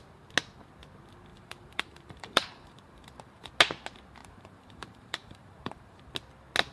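Crackling of a wood campfire with bacon spitting in the frying pan over it: irregular sharp pops and cracks, two or three a second, the loudest about three and a half seconds in.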